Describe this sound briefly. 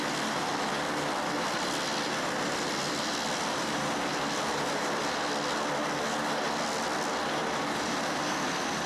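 Aircraft engines running steadily at close range.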